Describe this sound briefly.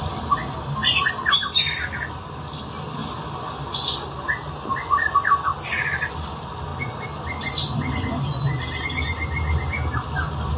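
Bird-like chirps and squawks, coming as short bursts of quick trills at shifting pitches, over a steady low hum.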